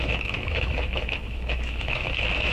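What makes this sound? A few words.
plastic packaging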